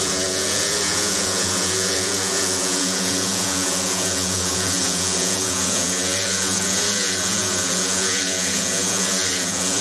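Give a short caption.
Several motorcycles riding round inside a steel-mesh globe of death, their engines running together in a continuous loud drone whose pitch keeps rising and falling as the riders speed up and ease off.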